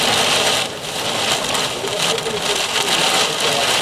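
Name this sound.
rain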